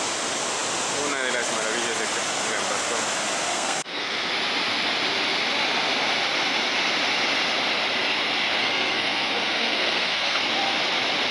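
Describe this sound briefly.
Loud, steady rush of the Pailón del Diablo waterfall and the white water churning in its rock gorge.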